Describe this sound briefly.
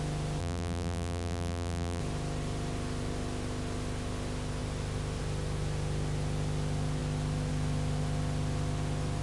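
Steady hiss with a low electrical hum and no other sound, the blank soundtrack of a silent home-movie transfer; the hum drops out and returns a few times.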